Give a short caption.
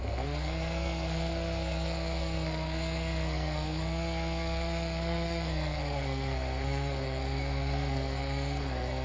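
Two-stroke chainsaw running at high revs in a felling cut, its pitch sagging and recovering as it bogs under load.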